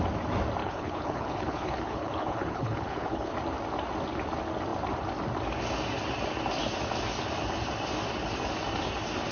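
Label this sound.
simmering pan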